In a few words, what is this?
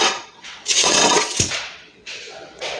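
hoe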